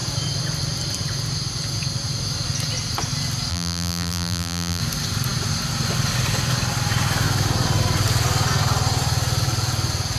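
Low rumble of a motor vehicle, such as a motorbike, passing at a distance. It swells and peaks about seven and a half seconds in, then fades.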